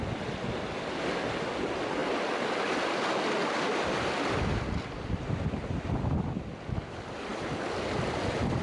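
Ocean surf washing in on the shore, one wave swelling to a hiss about three seconds in and then easing, with wind buffeting the microphone before and after it.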